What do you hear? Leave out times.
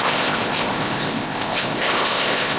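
Dry leaf litter rustling and crackling as macaques move across the forest floor, with several sharp snaps of twigs or leaves.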